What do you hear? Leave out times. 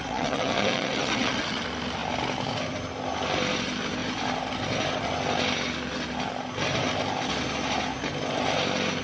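Electric hand mixer running at medium speed, its beaters whisking in a bowl.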